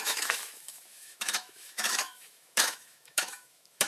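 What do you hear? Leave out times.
Pickaxe hacking and scraping frozen manure off icy, snow-covered ground.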